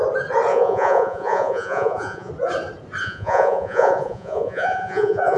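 Dogs in shelter kennels barking repeatedly, the barks overlapping with almost no pause.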